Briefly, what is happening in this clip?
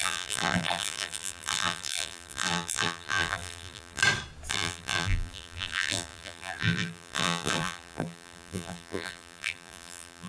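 Silicone spatula stirring chocolate callets in a stainless steel bowl.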